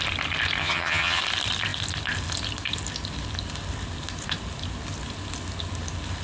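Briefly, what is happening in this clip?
Butter sizzling and crackling in a pan over a gas flame as it melts and browns.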